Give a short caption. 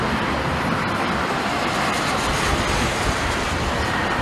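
Jet engines of a McDonnell Douglas MD-11F freighter at go-around climb power, a steady loud rumble as the aircraft climbs away. Gusty strong wind buffets the microphone throughout.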